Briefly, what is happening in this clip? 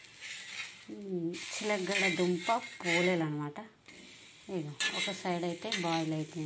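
A sweet flatbread sizzling on a hot iron tawa, a steady high hiss. Over it a voice sings in drawn-out, wavering notes, with pauses between phrases.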